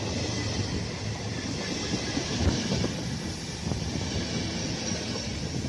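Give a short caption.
Electric locomotive-hauled passenger train passing close at speed.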